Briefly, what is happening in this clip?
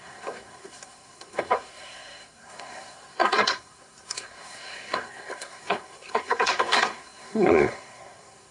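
Metal ER25 collet chuck body being handled and tried against the threaded spindle nose of a Myford Super 7 lathe: irregular small metallic clicks, taps and short scrapes.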